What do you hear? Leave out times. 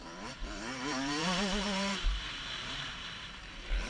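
Two-stroke motocross bike engine racing, revving up and dropping back again and again as the rider works the throttle and shifts through the gears, heard from the rider's helmet camera with a low wind rumble underneath.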